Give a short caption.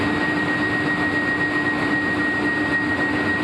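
Induction billet heating furnace line running.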